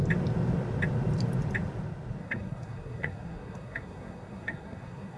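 Tesla Model 3 turn-signal indicator ticking in the cabin: a light, even click about every 0.7 seconds, eight in all, over a low steady cabin hum.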